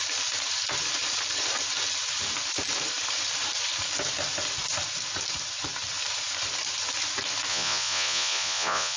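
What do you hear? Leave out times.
Chopped onion frying in hot olive oil in a metal pot, being lightly browned: a steady sizzle with scattered sharp pops and clicks as it is stirred with a spatula.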